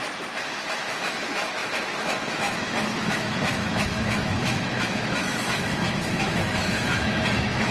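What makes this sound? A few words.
freight train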